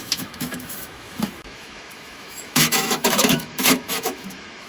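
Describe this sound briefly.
Thin titanium camp wood stove being unpacked and assembled by hand: scattered sharp metal clicks and knocks as plates are lifted and clipped together.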